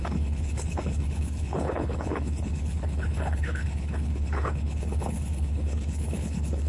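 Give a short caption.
EMD SD24 diesel locomotive heard from inside its cab, its 16-cylinder turbocharged EMD 567 two-stroke engine running with a steady low drone.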